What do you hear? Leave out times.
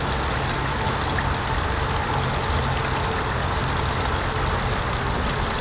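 Steady splashing and trickling of a small garden pond waterfall.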